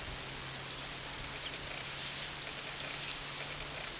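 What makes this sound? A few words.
ambience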